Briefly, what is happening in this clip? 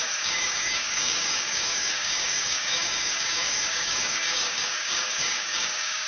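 Handheld angle grinder grinding weld burrs off a welded steel hinge bracket: a loud, steady grinding that dips briefly under load.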